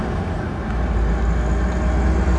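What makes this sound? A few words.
car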